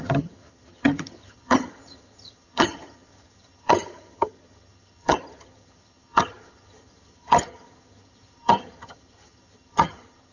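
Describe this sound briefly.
Wood being chopped by hand with a blade.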